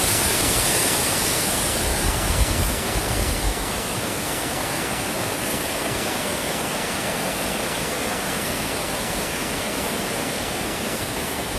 Soundscapes > Nature
2025 09 11 00h00 Foret dominale de Detain-Gergueil - Omni mode h2n Q4
Subject : Ambience recording of the Foret dominale de Detain-Gergueil using a zoom H2n in 4channel surround mode. Here combing the sounds into 2 channels in post. Date YMD : 2025 September 11 at 00:00 Location : Gergueil 21410 Bourgogne-Franche-Comte Côte-d'Or France Hardware : Zoom H2n. With a freezer bag to protect it against rain and a sock over it for a wind-cover. Mounted up a tree on a Small rig magic arm. Weather : Processing : Trimmed and normalised in Audacity, mixed the front L/R and back L/R into this "surround" recording. Notes : Tips : Multiple other recordings throughout the night.